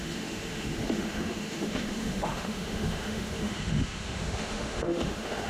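Mountain bike being ridden over a trail: a steady rush of tyre and riding noise, broken by scattered knocks and rattles from the bike over rough ground, the sharpest a little after four and a half seconds in.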